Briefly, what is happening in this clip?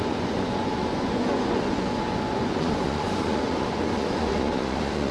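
Keihan 800-series electric train running on street track, heard from the driver's cab.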